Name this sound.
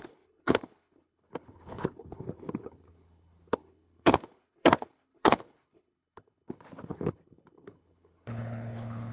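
rifle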